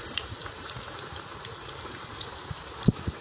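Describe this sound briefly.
Pieces of dough deep-frying in hot oil in a metal pot: a steady sizzle full of small pops and crackles.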